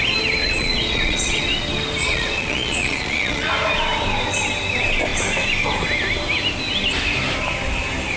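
A wild turkey gobbles about three and a half seconds in, over a dense dawn chorus of chirping songbirds.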